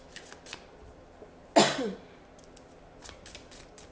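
A deck of tarot cards being shuffled by hand: a steady run of soft card clicks and snaps. About halfway through comes one short, loud vocal sound that drops in pitch.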